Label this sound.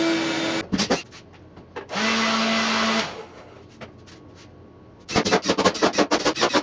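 cordless drill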